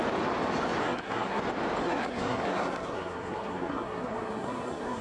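Vehicle running, heard from on board as a steady noise. It eases slightly about three seconds in, leaving a faint steady whine.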